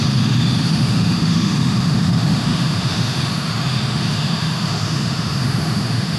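Steady outdoor background: a low rumble, like distant engine traffic, under a thin high steady whine. A single short sharp click comes near the end.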